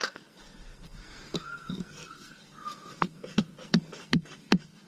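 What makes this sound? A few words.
saw, hammer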